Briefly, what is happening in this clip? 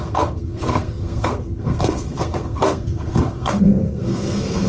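Irregular scratchy ticks of a plastic paddle hairbrush's bristles as shed hair is picked and pulled out of it.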